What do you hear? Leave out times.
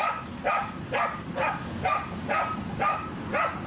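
A corgi barking repeatedly at a push reel lawnmower.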